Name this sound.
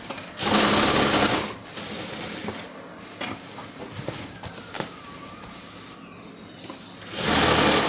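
sewing machine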